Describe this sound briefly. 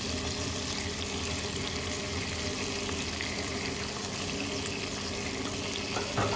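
Seasoned fish fillets sizzling steadily in butter in a nonstick frying pan.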